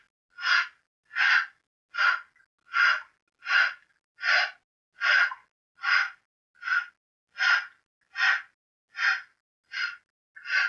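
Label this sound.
breathing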